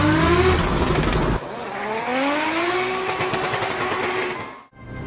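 Drift car engines at high revs. First a car is heard from inside the cockpit, its pitch rising and falling as it drifts. About one and a half seconds in, the sound cuts to another drifting car whose engine climbs in pitch and holds high, then fades out briefly near the end.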